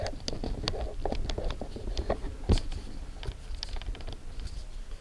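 Singer 413 sewing machine's mechanism turned slowly by hand at the handwheel, giving a run of light, irregular clicks and ticks as the take-up lever is raised to the top of its travel.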